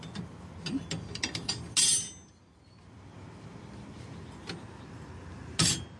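Metal parts of a Kilduff Lightning Rod shifter clicking and clinking as its powder-coated X-brace is worked back into the housing by hand. There are two louder knocks, about two seconds in and again near the end.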